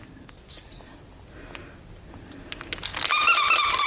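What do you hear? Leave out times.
Plush monkey dog toy with a squeaker, squeezed in four bursts of rapid squeaks. Fainter crinkling from the toy comes in between the bursts.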